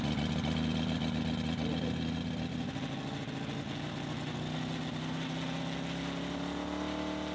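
Valach VM-250 R5 five-cylinder four-stroke radial engine of a half-scale RC Bücker Jungmeister running just after starting, with the model held on the ground. Its revs sag slightly at first, then climb slowly over the last few seconds.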